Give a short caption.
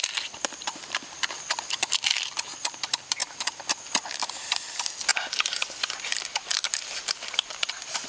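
People eating cooked crab.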